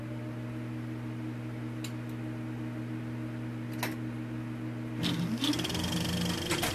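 A steady low whirring hum with a few sharp clicks. About two-thirds of the way through, it breaks up into a rising tone.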